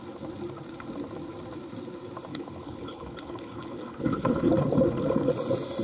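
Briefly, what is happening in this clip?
A scuba diver breathing through a regulator underwater.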